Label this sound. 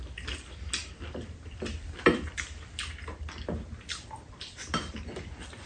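cutlery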